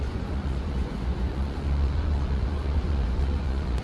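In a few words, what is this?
vehicle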